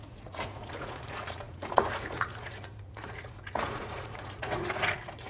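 Wooden spoon stirring crab pieces into a thick curry sauce in an enamelled cast-iron casserole: wet, sloppy stirring strokes with scrapes against the pot, coming irregularly about once a second.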